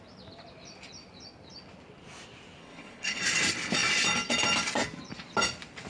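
A few faint high chirps, then rustling and scraping from about two and a half seconds in as a cloth sack and loose bricks are moved, with two sharp knocks of brick or stick on concrete near the end.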